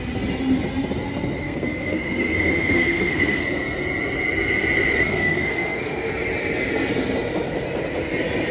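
Caltrain Stadler bi-level electric multiple unit pulling out and gathering speed past the platform: rumbling wheels and rails, a steady high tone, and an electric whine that rises slowly in pitch as it accelerates.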